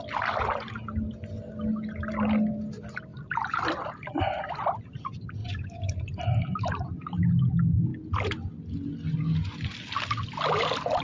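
Water splashing and dripping in irregular bursts as a hand works in the shallow water at the bank. The loudest splashing comes near the end.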